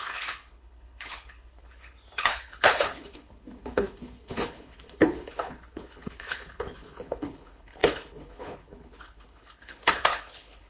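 Irregular clatter of hard objects knocking and clinking together, with a dozen or more sharp knocks spread unevenly through it.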